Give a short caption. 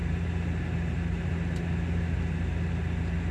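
Bombardier Q400's Pratt & Whitney PW150A turboprops and six-bladed propellers droning steadily, heard inside the passenger cabin: a loud, even, low hum with a strong deep tone and its overtone.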